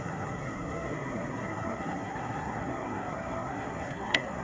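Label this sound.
outdoor ambience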